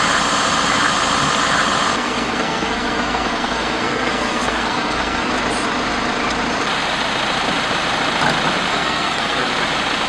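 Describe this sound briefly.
Vehicle engine idling steadily with a low, even throb under a wash of outdoor noise.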